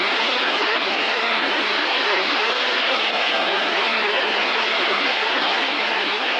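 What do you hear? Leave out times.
A steady, even hiss with no bangs, pops or crackles.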